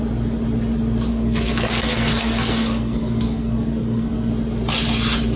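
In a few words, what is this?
paper bag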